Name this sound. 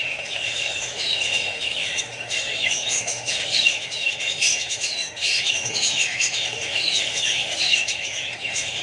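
budgerigar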